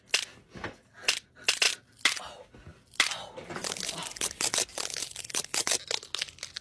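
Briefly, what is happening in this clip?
Joints being cracked.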